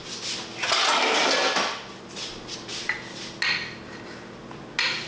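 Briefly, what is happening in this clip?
Dishes and utensils being handled at a kitchen counter and sink.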